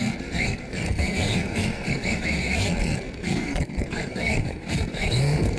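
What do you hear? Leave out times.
Carisma GT14B 1/14-scale electric RC buggy, heard from a camera on its chassis, driving laps: the motor and drivetrain whine rises and falls with the throttle, over constant rattles and sharp knocks from the chassis and suspension on the track.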